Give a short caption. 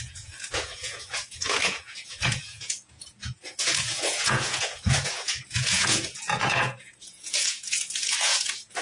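Chef's knife slicing an onion on a wooden cutting board.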